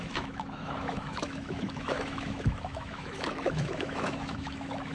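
Kayak paddle strokes splashing and dripping, with water lapping against the hull, over a steady low hum. A single low knock comes about two and a half seconds in.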